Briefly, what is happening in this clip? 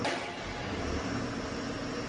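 Doosan wheeled excavator's diesel engine running steadily while its hydraulics work a 360° rotating grapple, with a humming tone that comes and goes.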